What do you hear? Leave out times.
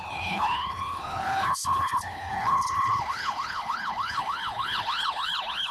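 Several fire engines' sirens sounding together as the trucks pass.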